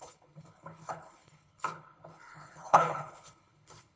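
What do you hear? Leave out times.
Hands mixing and kneading mashed boiled potato with spices and cornstarch in a glass bowl.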